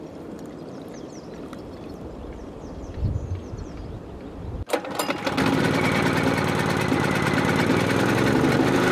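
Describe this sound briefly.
A plastic jerrycan clunking a few times as it is carried and set down.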